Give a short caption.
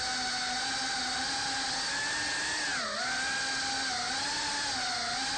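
FPV drone's electric motors and propellers whining, the pitch dipping and rising with each throttle change.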